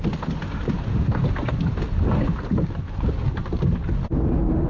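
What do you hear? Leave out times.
Many knocks and rustling as live mullet flop in a monofilament cast net piled on a skiff's deck, with wind on the microphone.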